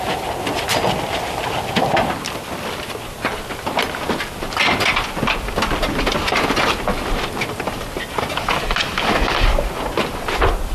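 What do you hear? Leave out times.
Irregular knocks and clatter of a wide wooden board being carried and set up against a wall.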